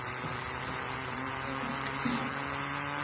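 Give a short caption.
Small electric motor of a homemade model tractor running steadily, a humming whine whose pitch creeps slightly upward, with a few light clicks.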